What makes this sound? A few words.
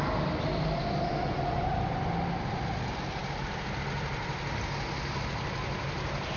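go-kart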